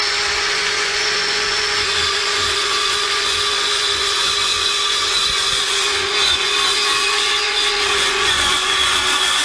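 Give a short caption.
Electric jigsaw cutting through a wooden floor panel: the motor starts at once and runs at a steady, even whine, with the rasp of the blade in the wood.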